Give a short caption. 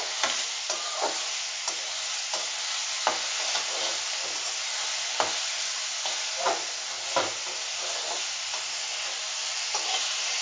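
Chopped vegetables being lightly sautéed, sizzling steadily in oil in a metal kadai. A metal spatula scrapes and clacks against the pan at irregular moments as the vegetables are stirred.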